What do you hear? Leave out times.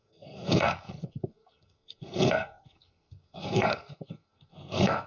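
Kitchen knife slicing through a tough, wood-like vegetable held in the hand: a few light clicks.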